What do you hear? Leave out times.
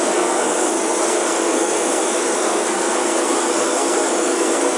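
Wood-Mizer LT10 bandsaw sawmill running steadily as its band blade cuts lengthwise through a hemlock log, a continuous loud engine-and-blade drone.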